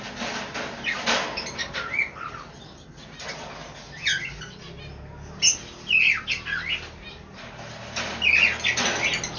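Small cage birds chirping and squawking in clusters of short, high calls, several times over, above a low steady hum.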